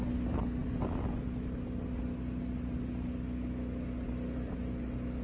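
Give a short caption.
Motorboat engine running steadily at towing speed, with water rushing in the wake and wind on the microphone.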